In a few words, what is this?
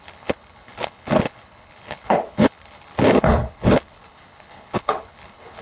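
knock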